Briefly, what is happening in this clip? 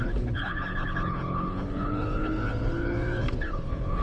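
Supercharged Acura TL V6 at full throttle, heard from inside the cabin.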